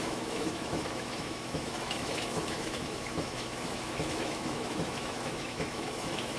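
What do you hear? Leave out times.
Frigidaire dishwasher running its wash motor, water spraying and swishing inside the closed tub over a steady motor hum. This is the wash-heat step of the diagnostic test cycle, with the wash motor and heating element both switched on.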